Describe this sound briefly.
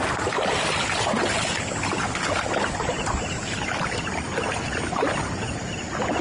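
Shallow water splashing and sloshing as a wet cast net is gathered, cast and hauled by someone wading, with water dripping off the mesh.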